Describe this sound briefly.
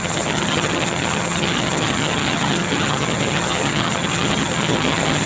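Waterfall pouring into a rocky pool: a steady, even rush of falling water.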